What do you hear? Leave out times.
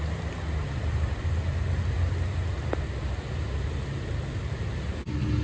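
Steady low rumble of rushing floodwater in the swollen river.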